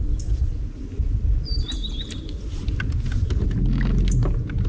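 Steady low rumble of wind and water around an open boat, with a short stepped bird call about two seconds in and a few light knocks.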